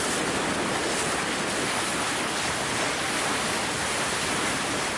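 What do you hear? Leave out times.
Wind buffeting the camera microphone and water rushing past a moving boat's hull, a steady noisy rush.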